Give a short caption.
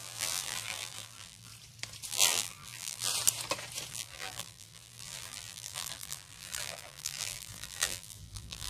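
Dry wood crackling and rustling: a small twig fire burning between bricks while dry branches are laid on it, giving irregular crackles with a few louder sharp snaps.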